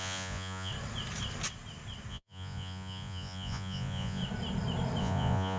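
An insect chirping in a steady rhythm of about four short, high chirps a second, over a low hum that grows stronger near the end. A single click comes about one and a half seconds in, and the sound cuts out completely for a moment just before three seconds.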